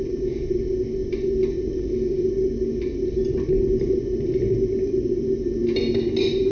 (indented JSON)
{
  "title": "from/behind window, Mladinska, Maribor, Slovenia - teapot, citric acid, water, jesvah with coffee on electric panel",
  "date": "2015-05-10 10:07:00",
  "latitude": "46.56",
  "longitude": "15.65",
  "altitude": "285",
  "timezone": "Europe/Ljubljana"
}